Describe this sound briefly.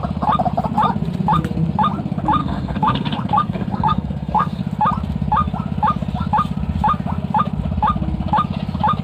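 White-breasted waterhen calling.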